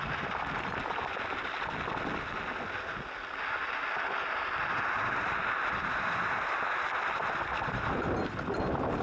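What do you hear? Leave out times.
Electric mountain bike rolling over loose gravel and sand: tyres crunching with a constant patter of small knocks and rattles. Wind buffets the microphone now and then.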